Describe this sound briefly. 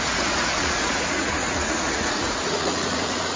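Shallow river water rushing and splashing over rocks and small ledges, a steady, even rush of running water.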